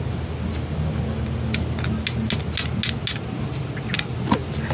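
Sharp metallic clicks and clinks from Metal Fight Beyblade tops being handled, a quick run of about five, some four a second, near the middle.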